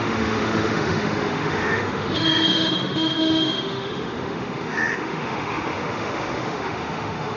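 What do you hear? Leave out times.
Steady traffic noise from passing vehicles.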